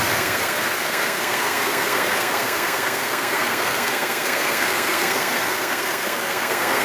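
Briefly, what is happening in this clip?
Heavy rain pouring steadily onto open water around a boat, a dense even hiss.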